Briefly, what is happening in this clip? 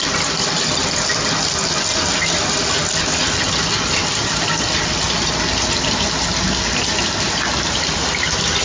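Kitchen tap running a thin stream of water into a sink, a steady splashing hiss.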